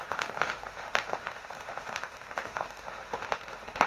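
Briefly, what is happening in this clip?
Meat stir-frying in a pan over a wood fire.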